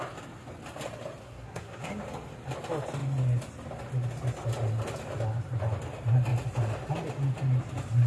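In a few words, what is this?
bird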